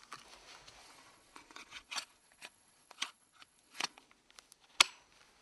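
Clicks and light rattling of a Sightmark battery power pack and its cable being handled and fitted to a Wraith Mini night-vision scope, with several sharp clicks and the sharpest about four and a half seconds in.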